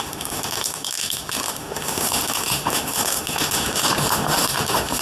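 Foil wrapper of a Yu-Gi-Oh Speed Duel booster pack crinkling and crackling in the fingers as it is torn open at the top.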